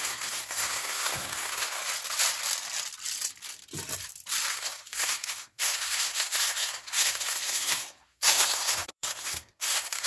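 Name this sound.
crinkling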